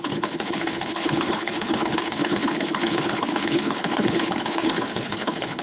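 Singer 15 treadle sewing machine stitching at a steady speed, driven by the foot treadle through its leather belt, with a rapid, even clatter of the needle mechanism.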